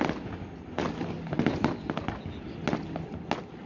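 Fireworks display going off: an irregular string of a dozen or so sharp bangs and crackles from bursting shells, over a continuous low rumble.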